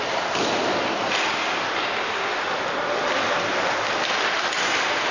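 Ice hockey rink din during play, a steady wash of arena noise broken by three sharp knocks against the boards, about half a second, a second and a half and nearly four and a half seconds in.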